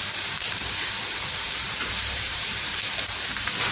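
Patishapta crepe batter sizzling gently in a nonstick frying pan, a soft steady hiss, with a few light taps of a plastic spoon spreading the coconut filling.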